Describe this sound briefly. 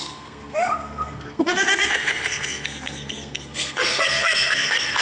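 A man laughing in two bouts of rapid, repeated bursts.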